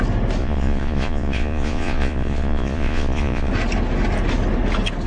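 Steady low rumble inside a car cabin with the engine running while parked, with scattered small clicks and rustles of people eating.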